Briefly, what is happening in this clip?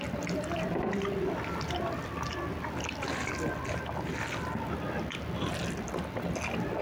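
Close-up mouth sounds of a person eating soft rice and cooked greens by hand: chewing and lip smacks, with many small irregular clicks and a few sharper ones. A steady low hum runs underneath.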